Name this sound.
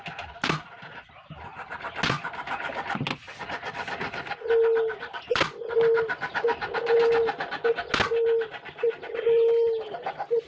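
nail gun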